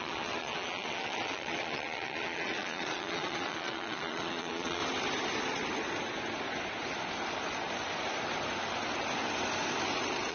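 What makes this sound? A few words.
tractor engine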